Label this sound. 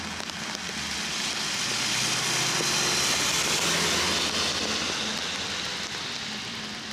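siren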